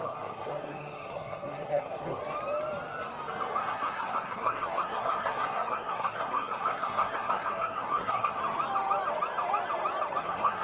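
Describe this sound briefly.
Police vehicle sirens sounding over crowd and street noise.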